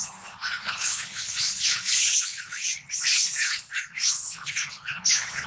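Dry fallen leaves rustling and crunching in quick, irregular bursts, like footsteps scampering over leaf litter.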